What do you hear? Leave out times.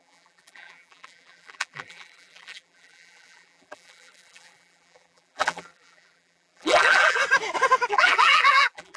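A man's voice.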